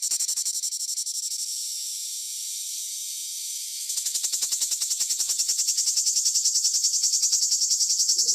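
A cicada singing close by: a loud, high-pitched, rapidly pulsing buzz. It smooths out and dips a little for a couple of seconds, then grows louder and more sharply pulsed from about halfway through.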